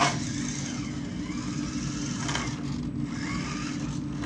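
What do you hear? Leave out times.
Small 1/18-scale RC crawler's electric motor and gears whining as it drives across a concrete floor, the pitch rising and falling with the throttle.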